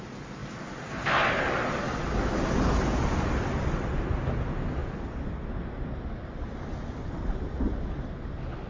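Thunderstorm: rain and wind noise swelling, then a sharp thunderclap about a second in, followed by a long rumble under steady rain.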